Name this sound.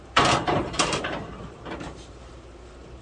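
oven door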